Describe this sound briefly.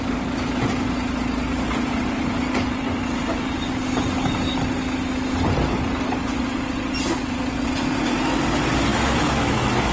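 Mack garbage trucks at work: diesel engines running.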